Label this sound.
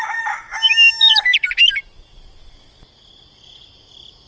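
birds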